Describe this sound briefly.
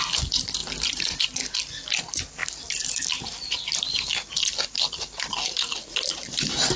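Close-miked chewing and mouth smacks of people eating pork belly and rice by hand.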